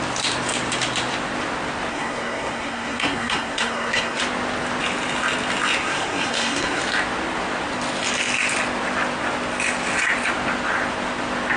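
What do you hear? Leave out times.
Layers of a red onion being pried apart by hand, giving faint, crisp cracking clicks as they separate.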